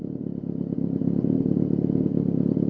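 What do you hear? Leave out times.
Yamaha XJR1300's inline-four engine running through a Lextek XP8C carbon slip-on silencer, idling and being blipped.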